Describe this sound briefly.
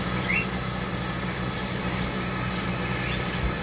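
Creality Falcon2 laser cutter running through a cut: a steady fan-and-motor hum over a noisy hiss.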